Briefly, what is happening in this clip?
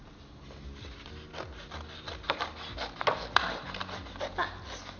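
Scissors snipping through folded card in quick repeated cuts, with the card rustling as it is turned.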